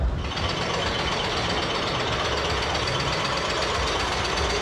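Roller coaster lift-hill chain running with a fast, steady mechanical rattle that starts about half a second in, as the train is hauled up the lift hill.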